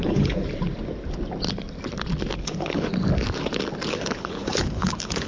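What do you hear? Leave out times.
Clear plastic bag of sand-eel bait crinkling and crackling as it is handled, in short sharp rustles, over a steady low rumble of wind on the microphone.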